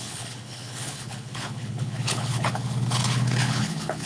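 Paper pages of a picture book being turned by hand: soft rustles and brushes of paper, with a faint low hum under them.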